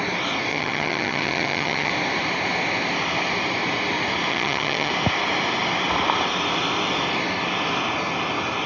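Wagner Furno 300 electric heat gun running steadily, its fan blowing hot air in an even rush. A small click about five seconds in.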